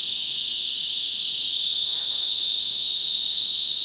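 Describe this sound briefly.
Insects shrilling in a continuous, steady chorus at one high pitch.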